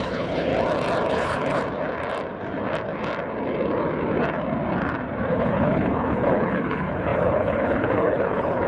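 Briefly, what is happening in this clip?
Continuous loud jet engine noise from USAF F-15 fighter jets flying past and banking away. The twin turbofan engines give a rushing roar.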